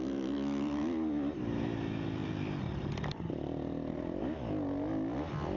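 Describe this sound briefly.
On-board sound of a motocross dirt bike's engine, revving up and falling back over and over as the rider works the throttle and shifts around the track.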